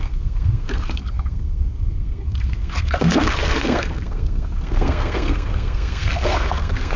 as water is almost everything we are, dynamics of solid and fluid is there somewhere in between all the time